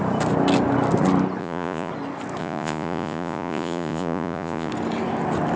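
A steady low engine hum with scattered faint clicks.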